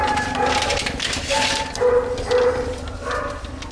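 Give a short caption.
Two-month-old gray tabby kitten purring steadily while being stroked.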